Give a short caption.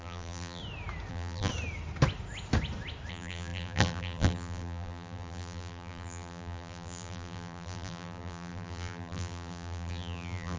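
Scattered knocks and clunks from materials being handled.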